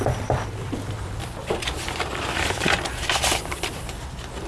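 Light handling sounds at a wooden workbench: a quick run of small clicks and taps at the start, then scattered knocks, over a faint steady low hum.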